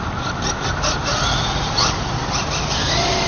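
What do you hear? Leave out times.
Traxxas UDR RC truck's electric motor whining up and down several times as the throttle is worked, driving over grass.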